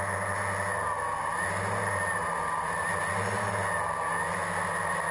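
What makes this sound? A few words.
drone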